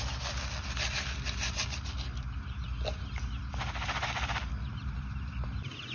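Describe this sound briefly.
Chick feed poured and spread by hand in a plastic trough feeder.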